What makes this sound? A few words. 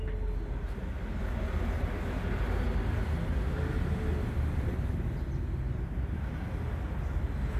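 leafbird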